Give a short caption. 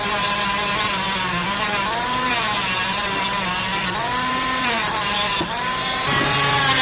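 Handheld rotary tool running at high speed with a small disc pressed against a metal ferrule ring.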